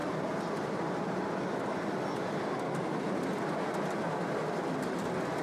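Steady, even background noise with faint scattered clicks while an electric model train with passenger coaches runs past on the layout.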